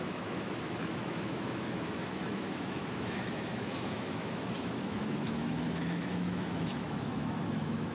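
Steady outdoor traffic noise, with a vehicle engine hum swelling a little from about five to seven seconds in.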